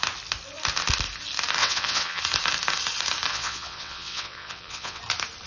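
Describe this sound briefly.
Fresh curry leaves and a dry red chilli spluttering and crackling in hot oil in a small steel tempering pan as it is stirred.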